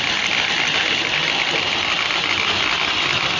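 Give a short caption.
Model steam locomotive running close past the microphone, its electric motor whirring and wheels rattling on the track in a loud, even noise.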